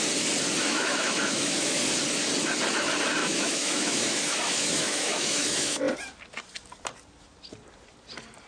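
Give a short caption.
Pressure washer lance spraying water hard into the inside barrel of an alloy wheel for its final rinse.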